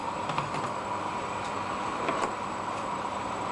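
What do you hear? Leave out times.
Steady rushing hiss under a few light clicks and taps.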